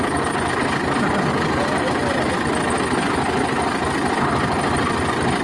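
Al Ghazi tractor's diesel engine idling steadily, with faint voices in the background and a light knock about four seconds in.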